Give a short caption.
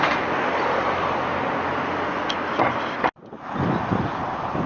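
Outdoor street ambience: a steady wash of road traffic noise.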